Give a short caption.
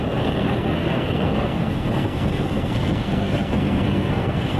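Keeway K-Light 202 motorcycle engine running under way in traffic, its pitch rising and falling several times with throttle and gear changes.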